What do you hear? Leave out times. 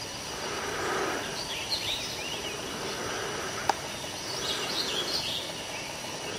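Wild songbirds singing.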